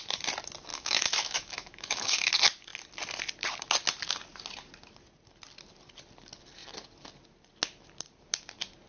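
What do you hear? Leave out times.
Plastic wrapper film being picked at, torn and peeled off a capsule toy ball, crinkling in irregular bursts.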